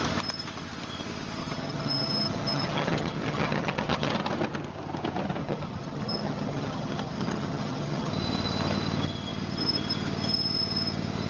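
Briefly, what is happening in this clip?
Miniature ride-on train running along its track: a steady motor hum with the rattle and clicking of the cars' wheels on the rails.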